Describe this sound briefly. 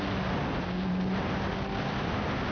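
Open-cockpit Formula 750 race car at racing speed, heard from on board: wind rush and engine running hard.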